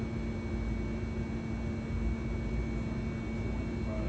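Steady hum of lab equipment and ventilation: an even low rumble with a constant low tone that does not change.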